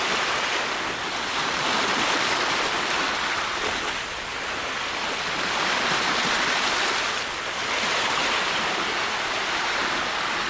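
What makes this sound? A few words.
sea waves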